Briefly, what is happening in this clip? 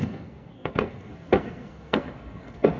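Fireworks display.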